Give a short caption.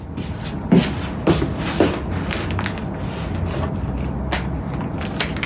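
Towels and a canvas tote bag being handled and packed, with soft fabric rustling.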